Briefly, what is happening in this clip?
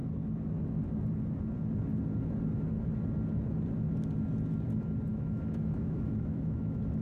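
Airbus A330 engines spooling up to takeoff thrust, heard from inside the cabin over the wing.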